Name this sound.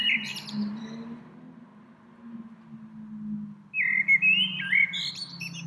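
songbird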